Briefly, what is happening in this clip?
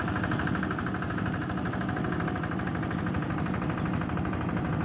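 Single-cylinder diesel engine of a Yanmar-engined G1000 two-wheel hand tractor running steadily under load while plowing wet paddy mud.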